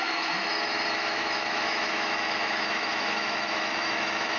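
DIY CNC router spindle running steadily as it mills plywood: a constant whine of steady tones over an even hiss.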